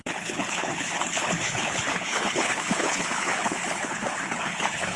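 Several dogs wading and splashing through shallow pond water, a steady wash of splashing that starts abruptly a moment in.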